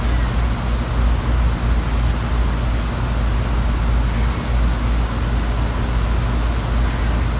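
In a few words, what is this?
insects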